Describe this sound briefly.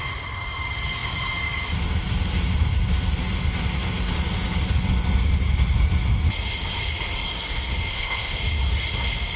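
F-16 jet engines running at idle on the ramp: a steady high turbine whine over a low rumble. The mix changes abruptly several times.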